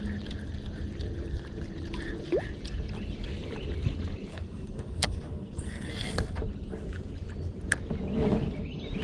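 Steady low background noise aboard a bass boat on open water, with a few sharp clicks or knocks, the sharpest about five and about seven and a half seconds in.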